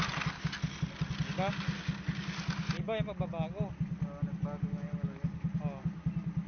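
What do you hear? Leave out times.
Suzuki Raider J motorcycle engine running at idle with a steady rapid beat, the oil treated with an engine oil additive.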